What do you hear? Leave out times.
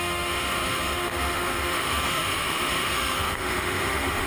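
Lambretta scooter's 225 cc two-stroke engine (AF Rapido kit with a Rayspeed exhaust) running under way, with wind rush over the microphone.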